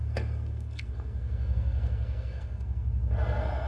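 A person taking a sharp breath near the end, over a low steady hum, with one click early on.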